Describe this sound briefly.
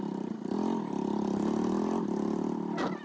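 A vehicle engine running while on the move.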